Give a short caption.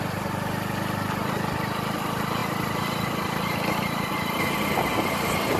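Motorcycle engine running steadily while riding along a bumpy dirt track.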